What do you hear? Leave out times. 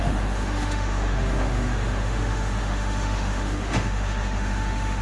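JCB 3CX backhoe loader's diesel engine running steadily while the backhoe arm digs, with several sharp metallic clanks from the bucket and boom.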